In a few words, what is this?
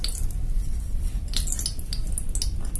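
frying oil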